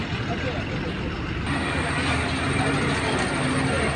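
Roadside traffic noise on a highway: road vehicles running, with people's voices in the background. The noise grows a little fuller a little under halfway through.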